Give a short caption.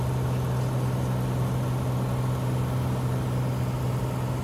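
Steady drone of a SOCATA TB20's six-cylinder Lycoming engine and propeller in cruise flight, heard inside the cabin: one strong low hum with overtones, holding even throughout.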